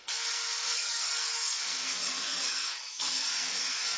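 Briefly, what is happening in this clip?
A couple of short clunks as the ball peen hammer head is set in the vise.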